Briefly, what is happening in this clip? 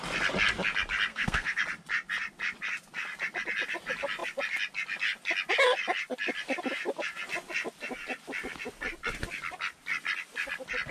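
A flock of poultry calling in a coop: constant clucking and chatter.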